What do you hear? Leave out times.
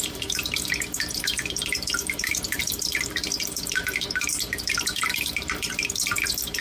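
Aquarium water trickling and dripping without a break, a quick, irregular patter of small drips over a steady low hum.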